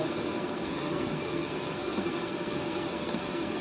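Steady machine hum with a hiss, and one faint click about three seconds in.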